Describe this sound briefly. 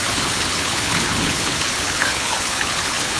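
Steady rain falling on garden leaves, lawn and paving, an even hiss throughout.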